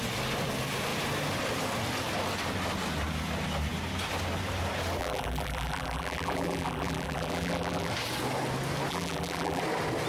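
Mercedes-Benz Sprinter minibus with a trailer climbing a loose rocky track: a steady, loud engine rumble under heavy load, its pitch shifting a little, over the grinding crunch of tyres on rocks and gravel. The vehicle is struggling for grip on the climb.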